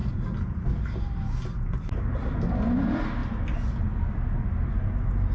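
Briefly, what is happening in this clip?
Car engines running with a steady low rumble.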